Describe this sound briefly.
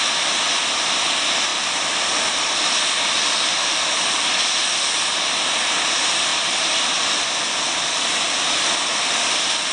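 Safety valves of S15 4-6-0 steam locomotive No 847 blowing off: a loud, steady, high hiss of escaping steam that carries on without a break. The valves lift when the boiler reaches full working pressure.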